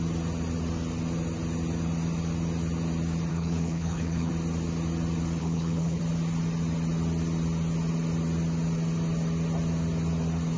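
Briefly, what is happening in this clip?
Cessna 152's four-cylinder Lycoming O-235 engine and propeller running steadily in flight, heard inside the cabin as a constant low drone with a hiss over it.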